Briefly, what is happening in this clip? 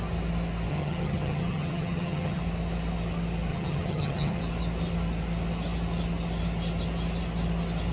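A steady low mechanical hum at one constant pitch, with a deeper rumble under it, holding an even level throughout.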